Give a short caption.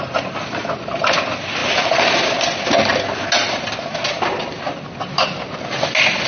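Light clicks and taps of small metal parts and wire terminals being handled while the wiring of a halogen room heater is reconnected, over faint rustling. A few sharper clicks stand out.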